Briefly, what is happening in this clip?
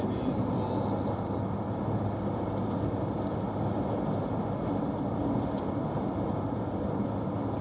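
Several voices reciting psalm verses together in chant, too blurred for the words to come through, over a steady low background hum.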